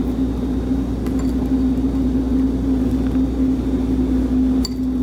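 A steady mechanical hum from a running kitchen appliance or fan, with a few faint taps and clicks as chopped green onions are picked off a plastic cutting board and dropped into a glass bowl.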